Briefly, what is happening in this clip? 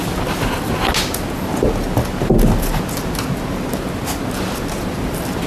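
Four-week-old miniature bull terrier puppies' claws pattering and clicking on a hard wood floor as they walk.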